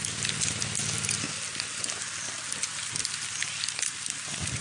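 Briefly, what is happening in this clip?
Wood campfire crackling, with irregular sharp pops from the burning sticks.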